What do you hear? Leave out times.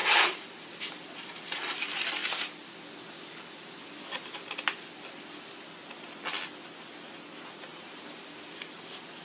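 Cardboard scratching and tapping as a cat paws at a teaser toy poked through the holes of a cardboard play box.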